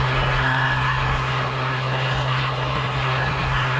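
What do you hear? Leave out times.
Caterpillar C7 7.2-litre turbo diesel engine of a rear-engine school bus idling steadily, heard close up at its open engine compartment. It is loud enough to drown out a voice.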